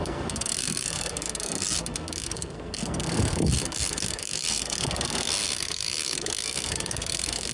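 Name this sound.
boat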